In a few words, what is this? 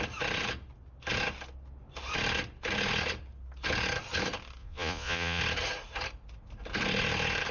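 impact wrench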